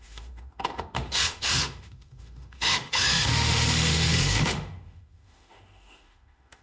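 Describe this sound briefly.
A few short knocks.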